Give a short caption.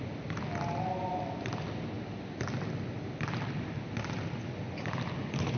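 A basketball bouncing on a wooden gym floor, with irregular dribbles and thuds that echo in a large hall.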